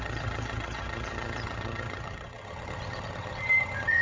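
Tractor engine running steadily with a low, even idle-like chug. Near the end, a few short high chirps cut in over it, louder than the engine.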